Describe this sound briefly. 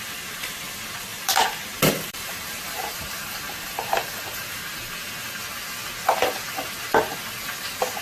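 Sharp clicks and taps of a spoon against a glass bowl and a plastic container as red pepper flakes are tipped into a sauce, over a steady faint hiss.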